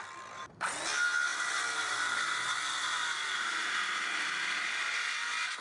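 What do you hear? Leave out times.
Electric hand planer shaving a timber board in four passes, each starting with a high motor whine and winding down between passes.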